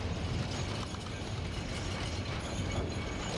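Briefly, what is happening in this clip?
Freight wagons rolling past close by, their wheels rumbling and clattering over the rail joints.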